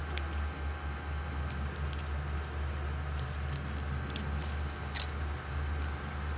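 Fingers handling and picking at a Xiaomi wireless earbuds' black plastic charging case, giving scattered light clicks and ticks, over a steady low hum.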